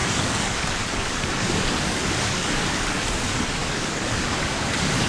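Steady rushing background noise, even and unbroken, with no distinct events in it.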